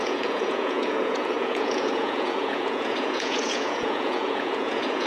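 A steady, even noise runs throughout, under a few faint, light clicks as a hand mixes a thick spice and yogurt marinade with whole spices in an enamel bowl.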